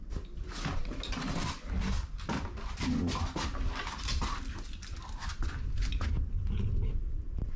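A Jack Russell terrier making quick, irregular breathy huffs, with a short whine about three seconds in.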